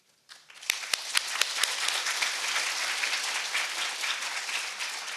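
Audience applauding in a lecture hall. The clapping starts about a second in, with a few sharp single claps at first, and then holds as a steady patter that eases slightly near the end.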